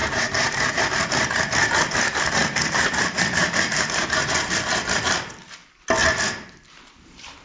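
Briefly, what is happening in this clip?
Hand trowel scraping over wet cement screed in quick repeated strokes.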